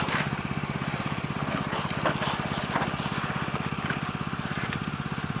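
Small engine driving the highbanker's water pump, running steadily with a fast, even putter.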